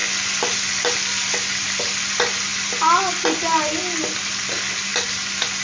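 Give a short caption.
Marinated chicken pieces sizzling in hot oil in a pot, a steady frying hiss, with a dozen or so sharp clicks of a spoon scraping and tapping marinade out of a bowl into the pot.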